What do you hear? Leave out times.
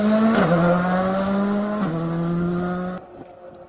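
Rally car engine accelerating hard out of a tight corner. The note climbs, drops at two upshifts.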